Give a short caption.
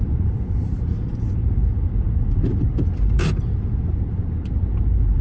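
Car running, heard from inside the cabin as a steady low rumble.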